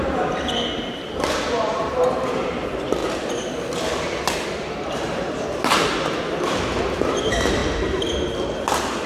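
Badminton rackets striking a shuttlecock in a rally, sharp cracks every one to two seconds, with short high squeaks of court shoes. Both ring out in a large hall over a murmur of voices.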